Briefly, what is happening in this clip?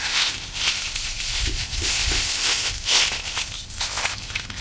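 Crinkling of a Pop Rocks candy packet handled and rubbed between the fingers close to the microphone, in irregular crackly swells with small clicks.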